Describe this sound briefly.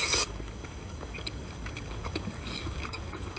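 A person eating close to the microphone.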